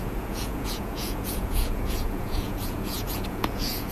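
Stylus scratching across a tablet screen in a run of short strokes as straight line segments are drawn, with one sharper tap near the end, over a faint steady hum.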